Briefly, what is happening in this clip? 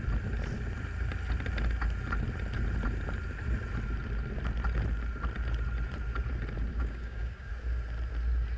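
Lifted Suzuki Sidekick's four-cylinder engine running as it drives slowly over snow, heard with heavy low wind rumble on the outside-mounted microphone.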